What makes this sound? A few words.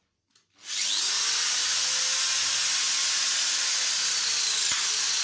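press tool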